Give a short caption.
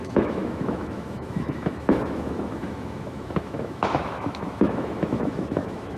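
Aerial fireworks bursting.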